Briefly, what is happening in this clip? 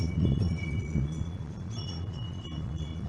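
Wind chimes ringing: scattered thin, high, bell-like tones that overlap and fade, over a steady low rumble.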